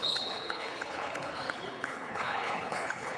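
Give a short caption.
Youth basketball game on a hardwood gym court: the ball bouncing, players' and spectators' voices calling out throughout, and a couple of short high squeaks, echoing in the large hall.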